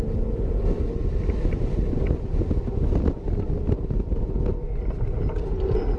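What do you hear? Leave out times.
2007 Porsche Cayman S's 3.4-litre flat-six heard from inside the cabin at track speed, its pitch climbing and dropping again and again through the gear changes over a loud rush of road and wind noise.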